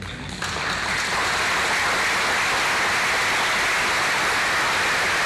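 Audience applauding. The clapping breaks out about half a second in, swells within the first second, then holds loud and steady.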